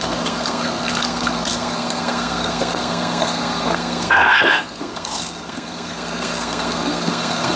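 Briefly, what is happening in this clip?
Crunching and chewing of crispy deep-fried chicharong bulaklak (pork mesentery), with irregular sharp crackles as the crisp pieces are bitten and broken apart, over a steady low hum.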